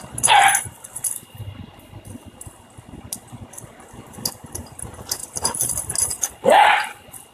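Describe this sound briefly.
Two puppies playing chase on grass.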